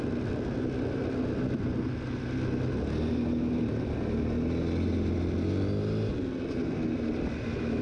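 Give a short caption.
ATV (quad bike) engine running while riding, heard close up from the rider's own machine, its pitch rising and falling several times as the throttle changes, over a steady rush of wind and tyre noise.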